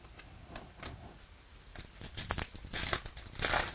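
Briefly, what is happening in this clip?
Clear plastic card sleeve and holder crinkling as trading cards are handled and slid in: a few faint clicks.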